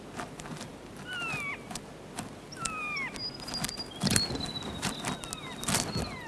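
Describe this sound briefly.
Kea giving short, falling, mewing calls several times.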